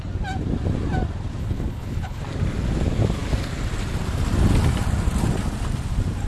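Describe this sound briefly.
Wind buffeting the microphone of a moving motorcycle, over the running of its engine and tyre noise.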